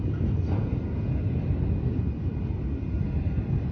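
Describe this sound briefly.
Union Pacific double-stack intermodal train's well cars rolling past close by: a steady rumble and clatter of steel wheels on rail.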